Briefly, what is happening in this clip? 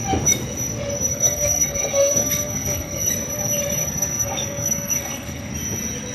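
Heritage railway passenger coaches rolling slowly past a platform, their wheels giving a thin, steady high squeal over a low rumble.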